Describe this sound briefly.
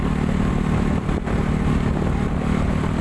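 Engine of a vehicle cruising at a steady speed, a constant low drone with road noise.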